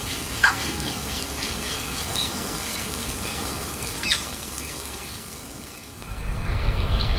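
Birds calling over a steady hiss of rain, with two louder sharp calls, one about a second in and one about four seconds in. About six seconds in the high hiss drops away and a louder low rumbling noise rises.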